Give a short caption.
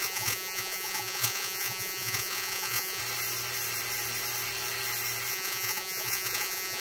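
Cordless angle grinder with a Bosch cutting disc cutting through a metal nail, a loud steady grinding hiss over the motor's hum.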